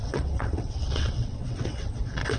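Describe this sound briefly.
Hands crushing and crumbling pressed chunks of baking soda: faint soft crunching and crackling, with a few sharper snaps now and then.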